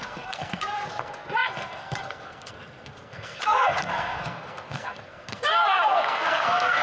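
Badminton rally: rackets striking the shuttlecock in quick sharp clicks, with shoes squeaking on the court. A little over halfway through the rally ends and the crowd cheers loudly as the home pair wins the point.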